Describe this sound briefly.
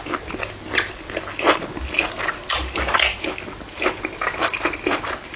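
Close-miked sounds of a man eating fufu and efo riro with goat meat: wet chewing and many short sharp lip-smacking clicks.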